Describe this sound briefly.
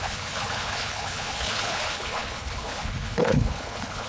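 Steady outdoor noise of wind and lapping water.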